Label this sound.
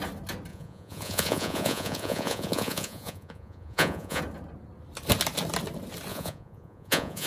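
charcoal briquettes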